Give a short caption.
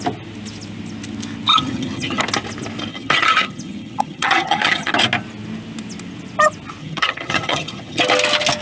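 A car's wiring loom being yanked out of a stripped cabin: plastic connectors, clips and wire bundles clatter and click against the bare metal floor.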